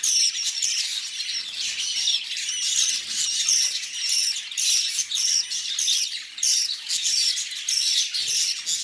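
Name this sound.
budgerigar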